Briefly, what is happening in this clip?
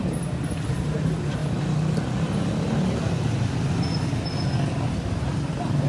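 Street noise.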